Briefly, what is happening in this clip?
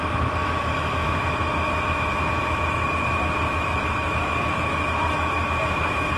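Heavy engine running steadily under load, with a steady high whine over it: a fire pump feeding the water jets and hoses.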